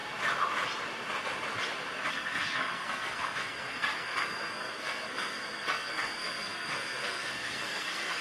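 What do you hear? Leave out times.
PKP Intercity passenger coaches rolling past, their wheels making a steady rumble on the track.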